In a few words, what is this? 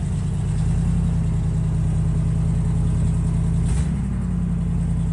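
car engine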